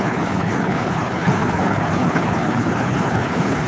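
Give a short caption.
Steady road noise of a car driving: an even drone with no changes.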